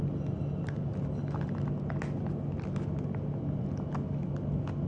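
Scattered light clicks and taps of a Redmi K20 Pro fitted with tempered glass being pressed and handled inside a snug phone cover, over a steady low hum.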